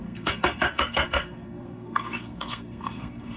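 A kitchen utensil knocking against cookware, probably while mashed potatoes are being mixed. About six quick, sharp knocks come about half a second in, followed by a few lighter clicks.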